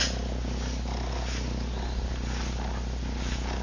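A kitten purring, held in the arms: a faint, low, steady purr that cuts off suddenly near the end.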